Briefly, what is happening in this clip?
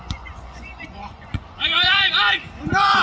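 Players shouting to each other during a football match.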